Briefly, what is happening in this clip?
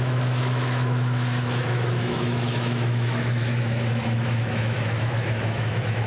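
ATR 72 twin-turboprop at takeoff power on its takeoff roll and climb-out, a steady low propeller drone over engine roar.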